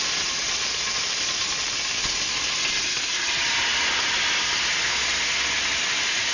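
Loud, steady sizzling hiss of raw meat pieces and their watery juices hitting very hot oil in a stainless steel pot, throwing up steam as the water boils off.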